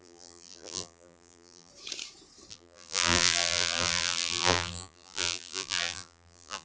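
A pure muga silk chador rustling as it is unfolded and shaken out close to the microphone: light handling rustles, then a loud stretch of rustling for about two seconds from halfway through, followed by a few shorter rustles.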